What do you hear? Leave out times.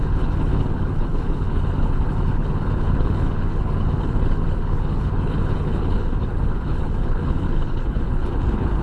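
Honda Rebel 1100 DCT's parallel-twin engine running steadily at a cruising speed of about 35 mph, mixed with the rush of wind noise from riding.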